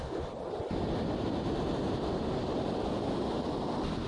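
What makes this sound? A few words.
wind and surf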